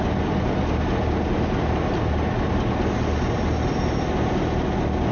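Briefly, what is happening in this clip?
Irish Rail 121 class diesel locomotive's engine running steadily.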